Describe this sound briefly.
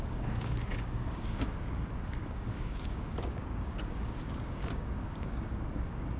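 Steady low rumble of motor-vehicle road noise, with faint scattered clicks over it.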